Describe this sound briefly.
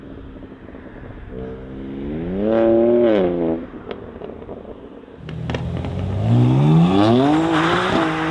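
BMW M3 G80's twin-turbo straight-six through an R44 performance exhaust, revving.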